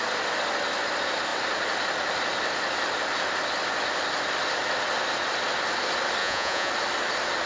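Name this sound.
crane truck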